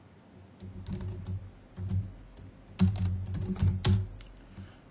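Computer keyboard typing: quick keystrokes in three short runs, about a second in, about two seconds in, and a longer, louder run from three to four and a half seconds in.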